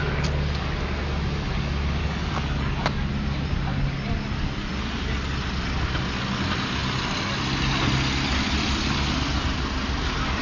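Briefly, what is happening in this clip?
City street traffic.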